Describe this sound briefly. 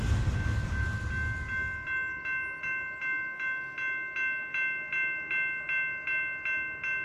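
BNSF freight train at a grade crossing.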